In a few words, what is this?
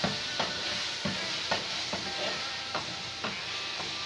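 stir-frying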